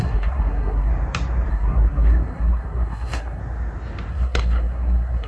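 Small plastic clicks, scattered irregularly about half a second to a second apart, as the jointed plastic parts of a Dummy 13 action figure are snapped and moved by hand. A steady low hum runs underneath.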